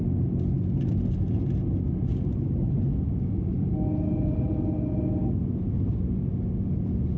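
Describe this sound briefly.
Steady low rumble of a moving diesel railcar heard from inside the cabin: the KiRo 47 tourist car's engine and wheels running.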